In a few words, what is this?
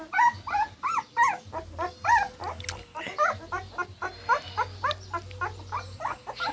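puppy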